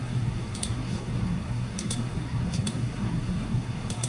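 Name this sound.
computer mouse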